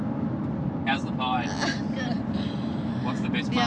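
Steady low road and engine rumble inside a moving car's cabin, with voices speaking briefly about a second in and again near the end.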